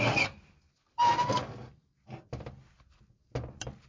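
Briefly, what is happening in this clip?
Metal hand tools knocking and clinking against an aluminium scooter engine while its intake manifold bolts are worked with a socket wrench: scattered short clicks and knocks.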